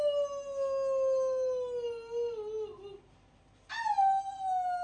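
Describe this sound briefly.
A woman imitating a dog's howl with two long, falling howls.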